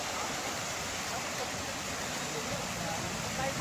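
Steady rush of running water, with faint voices behind it and a short louder voice near the end.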